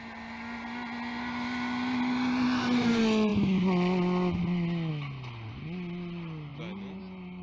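Rally car engine at high revs approaching, loudest as it passes close about three and a half seconds in. Its pitch then drops, and the revs fall and pick up again twice as it drives away.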